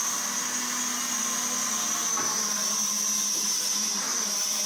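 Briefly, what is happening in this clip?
Small toy quadcopter's propeller motors spinning with a steady high whine.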